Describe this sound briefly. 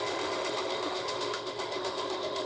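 Electric domestic sewing machine stitching in three runs.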